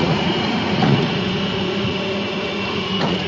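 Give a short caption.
Hydraulic paper plate making machine running: a steady hum from its motor and pump with a constant high whine, and four short knocks as the press die strokes on the foil-lined paper sheets.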